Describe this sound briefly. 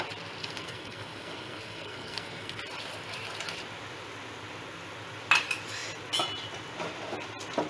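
Perforated wooden spatula stirring and scraping thick custard halwa in a nonstick frying pan, knocking against the pan a few times, over a steady low sizzle of the batter cooking in ghee.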